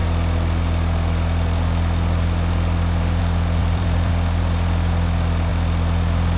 Sound effects > Objects / House appliances
Subject : Recording small and "sound broken" desk fan. A 4 blade 9.5cm blade to blade (Diameter) fan. Date YMD : 2025 July 03 Location : Albi 81000 Tarn Occitanie France. Indoors. Sennheiser MKE600 with stock windcover P48, no filter. Weather : Processing : Trimmed in Audacity.